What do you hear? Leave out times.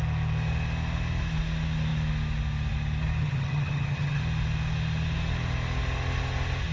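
Yamaha MT-09 Tracer's three-cylinder engine running on the move, its note rising and falling with throttle and gear changes, under a steady rush of wind and road noise.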